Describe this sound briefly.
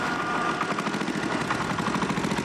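Road traffic approaching: the engines of a dump truck, buses and motorcycles.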